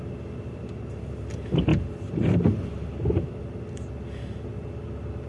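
Road traffic: a steady low hum of vehicles, with a louder engine sound swelling up three times close by, about one and a half to three seconds in.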